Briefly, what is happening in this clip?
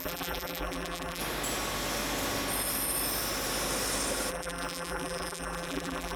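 Steady workshop machinery noise: a constant hum with a few held tones and a high whine that comes and goes, with faint ticks here and there.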